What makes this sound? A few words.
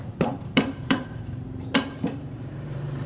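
knife chopping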